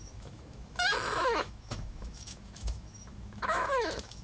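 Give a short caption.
Two-week-old kitten mewing.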